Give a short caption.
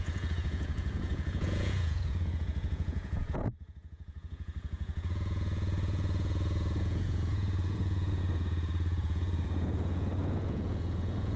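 Motorcycle engine running steadily while riding over grass and a dirt track.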